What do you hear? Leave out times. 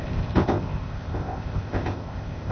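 BEC819 DENCHA battery-electric train running along the track: a steady low rumble with repeated clicks of the wheels over the rail joints at irregular intervals.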